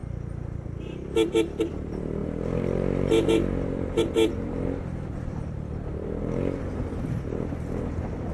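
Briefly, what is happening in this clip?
Yamaha Mio i 125 scooter's single-cylinder engine running under way with wind noise, its pitch rising and falling with the throttle.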